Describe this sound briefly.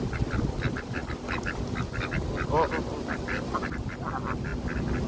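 Canada geese and ducks calling.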